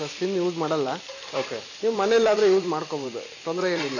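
Chicken pieces sizzling in a hot iron pan while a metal spatula stirs and scrapes across the pan in repeated strokes, each scrape giving a pitched squeal that bends and drops as the stroke ends.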